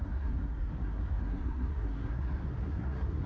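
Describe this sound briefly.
SJ X40 (Alstom Coradia Duplex) double-deck electric multiple unit running along the line, a steady deep rumble heard from the driver's cab.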